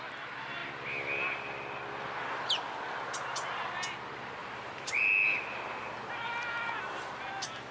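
Football umpire's whistle: a quieter short blast about half a second in, then a loud, sharp blast about four and a half seconds in, which stops play. Spectators call out just after the loud blast.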